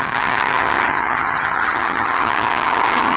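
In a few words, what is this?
airplane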